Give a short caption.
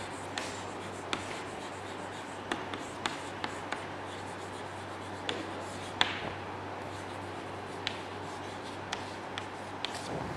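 Chalk writing on a blackboard: faint scratching of the chalk stick with scattered sharp taps as it strikes the board.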